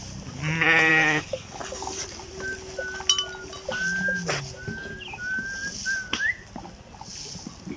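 A livestock animal gives one loud, wavering call lasting under a second, about half a second in. A series of short high chirps follows.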